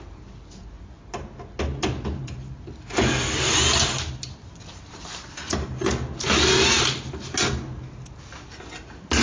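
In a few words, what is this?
cordless drill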